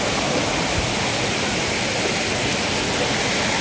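Running river water rushing steadily, heard as an even, constant hiss with no distinct events.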